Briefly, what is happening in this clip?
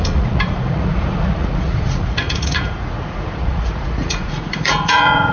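Light metal clicks and taps from hand work on an ATV's disc brake caliper and rotor.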